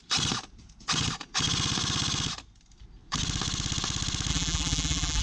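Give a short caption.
Airsoft gun firing on full auto: several short bursts of rapid shots.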